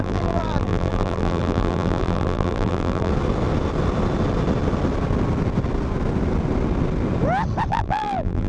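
Wind rushing over a helmet-mounted microphone, together with a Suzuki DR-Z400SM's single-cylinder engine running at road speed. Near the end comes a quick run of four short rising-and-falling pitch sweeps.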